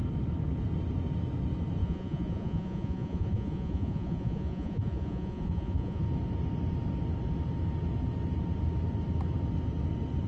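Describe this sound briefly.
Steady jet-engine and airflow noise heard inside an airliner cabin: a constant deep rush with a thin, even whine running over it.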